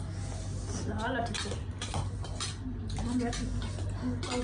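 Metal spoons and forks clinking and scraping on steel plates as several people eat noodles, in many short irregular clicks.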